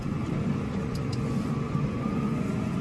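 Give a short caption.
Tractor engine running steadily, heard from inside the cab.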